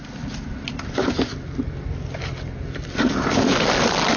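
Handling noise as a plastic mailer bag and the phone are moved about: a few knocks about a second in, then a louder stretch of rustling and crinkling from about three seconds in.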